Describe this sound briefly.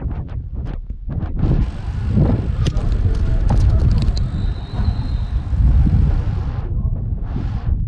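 Wind buffeting the microphone of a camera on a moving road bike, a steady low rumble, with frequent short knocks and rattles from the bike running over a wet road surface.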